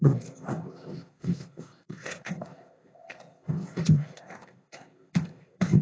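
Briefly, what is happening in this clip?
Laptop hinge being unscrewed and taken off a plastic-and-metal laptop chassis: faint, irregular clicks, taps and knocks of a screwdriver and fingers on the parts.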